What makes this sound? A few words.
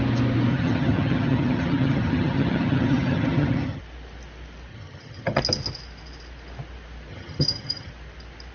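hum; cat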